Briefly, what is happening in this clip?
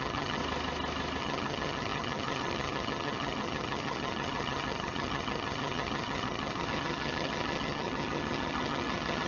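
David Brown 1212 tractor's four-cylinder diesel engine idling steadily, freshly swapped in and on its first run.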